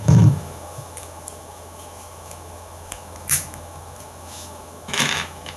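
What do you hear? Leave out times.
Plastic K'nex rods and connectors clicking and rattling as they are handled and pressed together, in scattered faint clicks and short clusters.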